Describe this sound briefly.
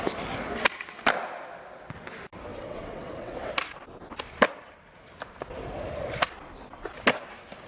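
Skateboard wheels rolling over concrete, with sharp clacks from boards popping and landing on tricks several times over.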